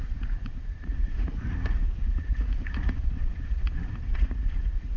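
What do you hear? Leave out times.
Mountain bike descending a rocky dirt trail: tyres crunching over stones and roots, with constant irregular rattling and knocking from the bike, over a steady low rumble.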